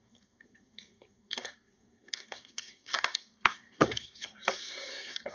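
A plastic water bottle crackling and crunching as it is gripped and handled after a drink: a run of sharp cracks and clicks, then a denser rustling stretch near the end.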